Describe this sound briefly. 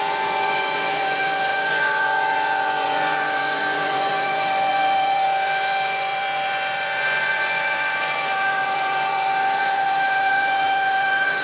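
MX6232 double-side automatic copy shaper running and cutting: a loud, steady high-pitched whine from its spindle cutters shaping a stack of curved wooden blanks, over a hiss, with small shifts in pitch.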